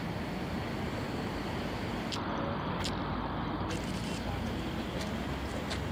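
Steady low rumble of an engine running, with a couple of faint clicks about two and two and a half seconds in.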